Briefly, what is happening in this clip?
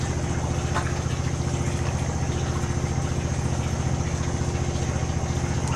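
Steady low mechanical hum of a boat's running machinery, with a thin high whine above it and faint scattered clicks.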